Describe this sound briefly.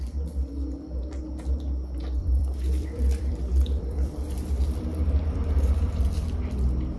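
Close-up eating sounds of someone biting, sucking and chewing a frozen dindin (ice pop in a plastic bag), with scattered sharp clicks and wet mouth noises. A steady low hum runs underneath.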